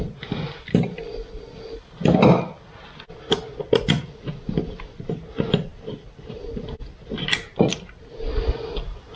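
Phillips screwdriver turning a screw out of a Moen faucet handle's base: scattered small clicks, taps and scrapes at irregular intervals, over a faint steady hum.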